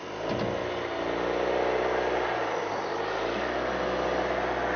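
Camper van engine revving and held at high revs, its drive wheels spinning in sand, a van stuck and not moving. The revving comes in about a third of a second in and then holds steady.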